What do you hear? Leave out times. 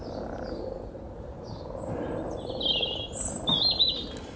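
Mating chorus of common frogs in a spawning mass: continuous low croaking from many frogs at once.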